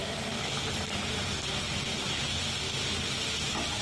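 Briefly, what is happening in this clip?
Samosas deep-frying in hot oil in a kadai: a faint, steady sizzle with small scattered crackles, growing gradually louder as more samosas go into the oil.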